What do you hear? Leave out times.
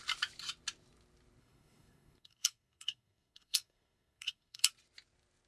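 Small metal parts of a rusty 1930s SOLO squeeze lighter clicking and scraping as it is squeezed and worked open by hand.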